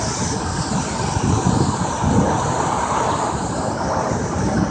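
Wind buffeting the microphone with road noise from a moving car, an uneven gusty rumble.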